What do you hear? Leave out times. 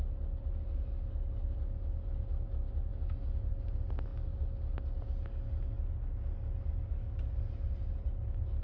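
Freshwater class ferry under way: a deep, steady rumble with a constant hum from the vessel's machinery.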